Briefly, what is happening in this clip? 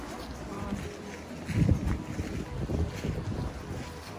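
Wind gusting on the microphone.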